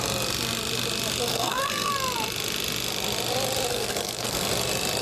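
A long-haired cat gives one drawn-out meow about one and a half seconds in, its pitch rising and then falling, followed by a fainter, lower wavering cry. Under it an electric pet clipper runs with a steady hum.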